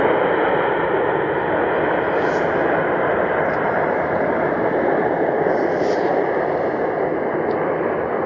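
Boeing 787 Dreamliner's twin turbofan engines at takeoff power during the takeoff roll: a steady jet roar.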